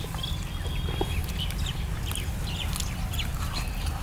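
Eating noises as a man chews a mouthful of naan dipped in curry: scattered short clicks and smacks. A steady low rumble runs underneath, with a few brief bird calls.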